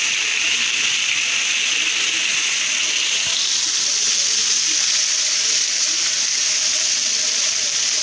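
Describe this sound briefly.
Whole fish frying in hot oil in a pan, a steady, loud sizzle.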